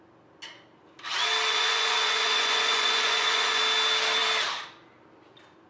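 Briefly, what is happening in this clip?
Cordless drill with a 12-inch bit drilling holes through an airplane nose rib.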